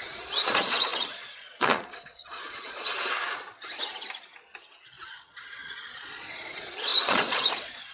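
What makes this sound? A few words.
RC truck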